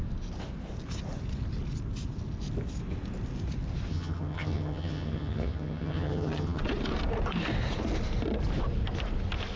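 Wind rumbling on a body-mounted action-camera microphone, with small handling rustles; from about two-thirds in, louder rustling and footsteps through low scrub and brush.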